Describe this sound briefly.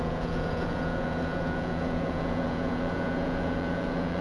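Cummins LTA10 inline-six diesel of a Dennis Dragon double-decker bus, heard from inside the passenger cabin, running steadily under way over road noise.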